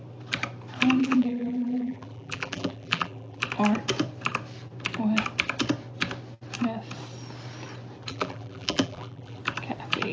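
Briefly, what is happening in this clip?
Typing on a computer keyboard: irregular runs of key clicks with short pauses between them.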